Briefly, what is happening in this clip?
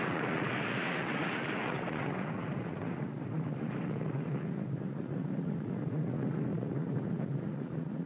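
Continuous rushing roar of the Test Baker underwater atomic blast on the archival film soundtrack.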